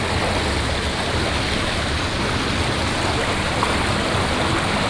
泰和橫堤路閘, Taimali Township, Taitung County - Agricultural irrigation channel
Agricultural irrigation channel, Water sound
Binaural recordings, Sony PCM D100+ Soundman OKM II